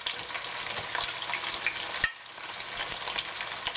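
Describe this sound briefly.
Sweet potato wedges frying in shallow oil in a stainless steel pan, a steady fine sizzle and crackle of spattering oil.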